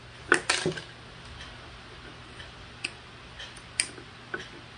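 Sparse light clicks and taps of small hand tools on a wooden desk: two louder knocks close together near the start, then a few faint snips and ticks as small wire cutters work the end of a thin electrical wire.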